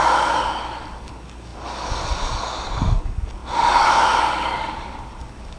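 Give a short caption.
A woman's slow, steady breathing, close to the microphone.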